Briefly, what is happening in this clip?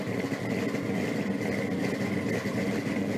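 A car engine running steadily, with a steady high whine above it.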